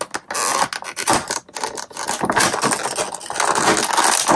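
Folding pocket knife cutting and prying at a clear plastic blister tray and its ties, with irregular plastic crinkling and scraping. A few sharp clicks break through, one about a second in, another halfway, and a few near the end.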